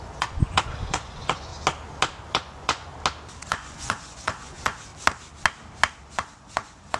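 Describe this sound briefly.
Hand-carved wooden tent peg being hammered into the ground.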